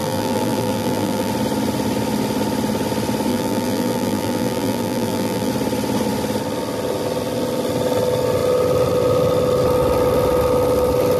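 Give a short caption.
Diesel injection pump test bench running with a rebuilt Mitsubishi 4D56 VE distributor pump on it, as fuel delivery is measured into graduated glasses.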